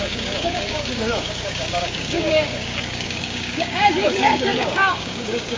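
Several men talking in the street, their voices overlapping and loudest about four seconds in, over a steady low hum like an idling engine.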